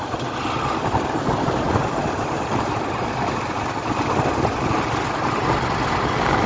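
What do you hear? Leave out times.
Motorcycle running steadily along a road, with wind and road noise on the microphone.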